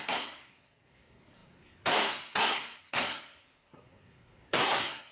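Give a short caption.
.22LR semi-automatic target pistols firing.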